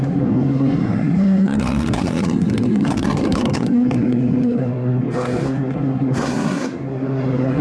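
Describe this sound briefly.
Pit stop on an Acura prototype race car: pneumatic impact wrenches zip in several short, sharp bursts as the wheels are changed, over steady race-engine noise.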